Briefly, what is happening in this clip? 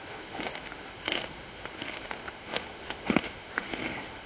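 Close-miked chewing of M&M's candies: sparse faint mouth clicks.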